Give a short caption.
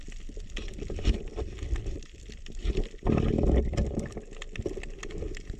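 Underwater sound picked up by a diving camera.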